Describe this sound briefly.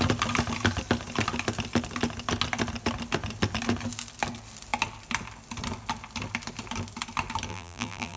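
Popcorn kernels popping in butter and oil in a pot under a glass lid: a dense, rapid stream of sharp pops, with a steady low hum underneath.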